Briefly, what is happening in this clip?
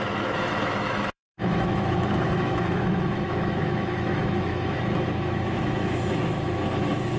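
WEN 4212T 10-inch variable-speed drill press running with a steady motor hum.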